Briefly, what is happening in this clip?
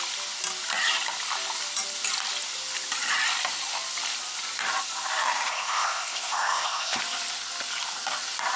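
Chak-chak dough strips deep-frying in a saucepan of hot oil, sizzling steadily, while a metal slotted spoon stirs them. The spoon scrapes through the pieces and clicks against the pot many times.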